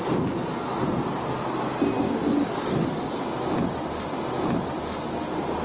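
Hong Kong double-decker electric tram running along its street rails: a steady rumble with the clatter and rattle of the wheels and car body over the track.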